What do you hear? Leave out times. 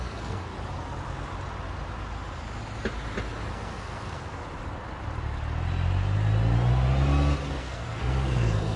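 Farm tractors and cars driving past one after another, diesel tractor engines running under a steady traffic rumble.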